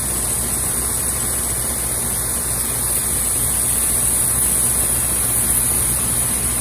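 Steady low hum of a Kubota M6040SU tractor's diesel engine working under load as it pulls a disc harrow through dry soil, with a steady high hiss over it.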